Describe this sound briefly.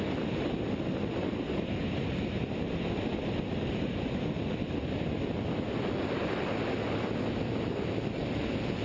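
Airborne XT Tundra weight-shift ultralight trike in flight: its engine and pusher propeller running steadily, mixed with wind rushing over the wing-mounted microphone.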